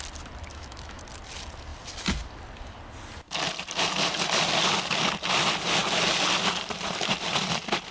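Dry crinkling and crackling of something being handled or crumpled, with a sharp click a little past two seconds in. About three and a half seconds in it turns into a denser, louder crackling rustle.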